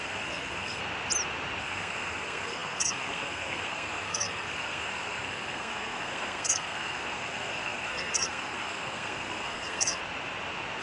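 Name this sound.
osprey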